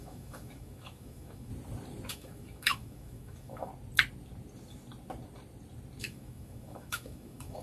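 Close-miked mouth sounds of a person eating saucy noodles: quiet wet chewing with several short, sharp smacks and clicks, the loudest about two and a half and three and a half seconds in.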